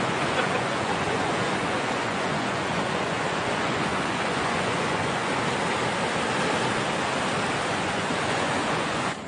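Steady rush of river water pouring over rock rapids. It drops suddenly to a quieter level near the end.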